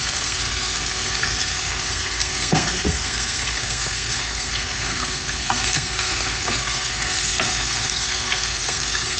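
Whole shrimp sizzling in a frying pan, a steady hiss, with a sharp knock about two and a half seconds in and a few lighter clicks. Near the end a wooden spatula stirs and turns the shrimp in the pan.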